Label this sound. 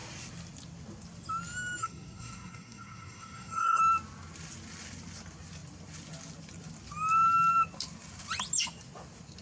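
monkey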